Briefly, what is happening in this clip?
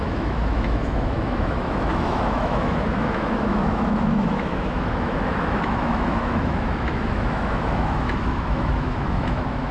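Steady road traffic noise from cars on the busy road beside the path, with a low wind rumble on the microphone of the moving bike's action camera.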